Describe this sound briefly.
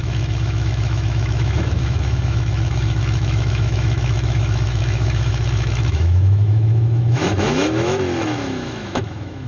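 Demolition derby car's engine idling, heard from inside its stripped cabin.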